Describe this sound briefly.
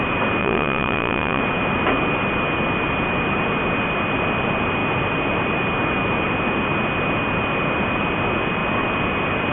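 Steady hiss with a constant high-pitched whine.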